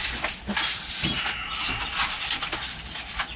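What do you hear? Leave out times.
Sheets of paper rustling and shuffling as they are handled and leafed through.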